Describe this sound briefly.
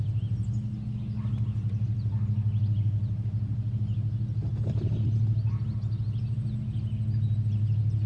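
Outdoor ambience dominated by a steady low hum.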